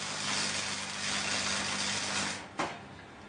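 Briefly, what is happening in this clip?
Electric arc welding on a steel car-seat spring frame.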